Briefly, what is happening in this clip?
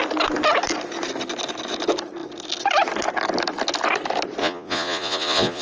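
Socket ratchet clicking in quick runs as the shifter's mounting bolts are loosened, with small metal bolts rattling as they are handled.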